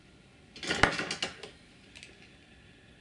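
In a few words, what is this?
metal parts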